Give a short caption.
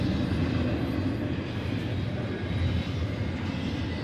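Intermodal freight cars, well cars loaded with truck trailers and double-stacked containers, rolling past at speed: a steady deep rumble of steel wheels on the rails that swells and eases as the cars go by. Thin high ringing tones drift in and out over the rumble.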